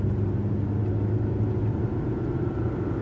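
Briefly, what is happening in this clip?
Car engine and road noise heard from inside the cabin while driving: a steady low rumble.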